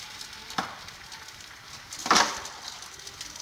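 Eggs frying in oil in a pan, sizzling and crackling steadily, with two sharper cracks, the second and louder one a little past halfway.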